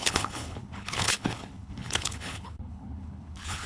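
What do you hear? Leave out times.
Fingers pressing, poking and tearing slime, making crisp crackling and popping sounds with a scraping quality.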